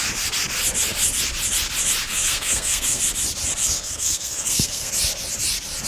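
A chalkboard eraser rubbing back and forth across a chalkboard, wiping off chalk in rapid, even strokes of about three to four a second.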